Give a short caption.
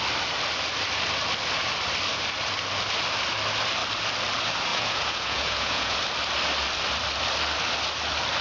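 Fountain with several aerated jets splashing down into a round stone basin and spilling over its rim into a pool below, a steady, dense rush of falling water. A low hum runs underneath it, swelling and fading.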